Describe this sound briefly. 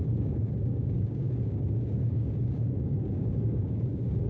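Passenger jet cabin noise during the takeoff roll and initial climb: the engines at takeoff thrust make a loud, steady, low rumble.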